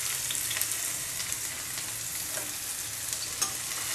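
Sliced onions frying in hot mustard oil in a kadhai: a steady high sizzle with small crackles and ticks scattered through it.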